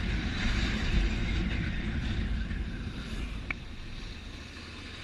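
A motorcycle riding along a road, heard from the rider's camera: steady wind rush on the microphone over engine and road noise, easing a little near the end.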